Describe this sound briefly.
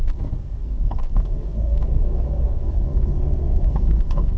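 Car driving, heard from inside the cabin: a steady low rumble of engine and road noise.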